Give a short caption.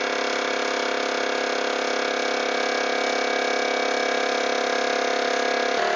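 Vertical milling machine running a dovetail cutter along a cast iron gib under power feed. The cut gives a steady machine whine made of several held tones, which shift slightly a few times.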